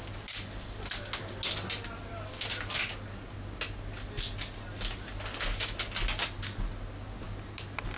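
Unboxing an iPhone 12 Pro Max: an irregular run of small clicks, taps and rustles from the box and its packaging being handled and opened, with a sharp click about two thirds of half a second in and another near the end, followed by a short rasp.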